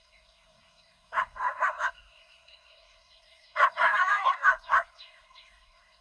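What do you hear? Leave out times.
Rifle shots.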